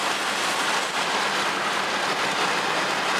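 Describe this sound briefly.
Steady rush of heavy thunderstorm rain and wind heard from inside a car, with no distinct hits or breaks.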